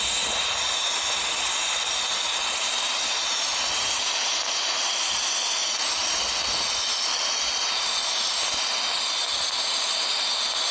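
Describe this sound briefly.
TIG (argon) welding arc on a steel pipe joint, giving a steady hiss.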